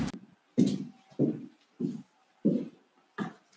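Footsteps on a hard floor at a steady walking pace, about three steps every two seconds.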